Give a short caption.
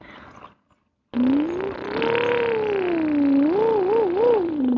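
A person's voice making engine noises for a toy bulldozer pushed by hand: long hummed notes that rise and fall in pitch, in three main stretches with short breaks.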